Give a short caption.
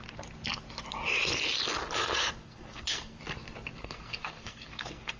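Close-miked chewing of gukbap: beef, rice and broth eaten by spoon, with moist mouth clicks.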